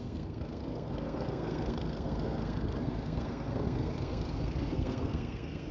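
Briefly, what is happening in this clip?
Small boat engine running steadily under way.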